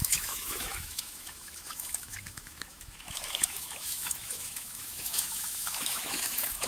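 Shallow river water trickling over stones, with light splashes and clicks as Akita dogs wade and step on wet pebbles at the edge. A dull bump sounds just after the start.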